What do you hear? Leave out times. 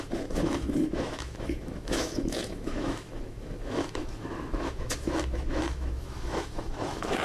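Crushed ice dusted with matcha powder crunching between teeth as it is bitten off a spoon and chewed, a dense, continuous run of crunches picked up close by a clip-on microphone.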